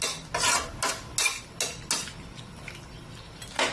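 Metal spatula clinking and scraping against a wok, about seven irregular knocks, while stirring chicken feet in the pan.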